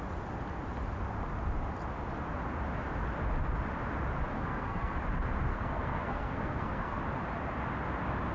Recorder in Lisbon. Between the city mess and the green mountain o Monsanto.
Lisboa, Portugal, 5 November, 15:04